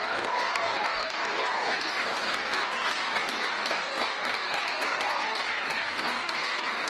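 Audience applauding steadily, many hands clapping at once, with no break.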